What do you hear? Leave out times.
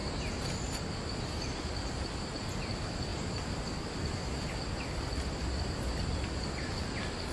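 A steady insect drone, a high two-pitched buzz, runs under short bird calls from bulbuls.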